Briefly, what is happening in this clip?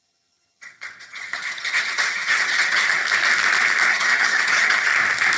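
A congregation applauding.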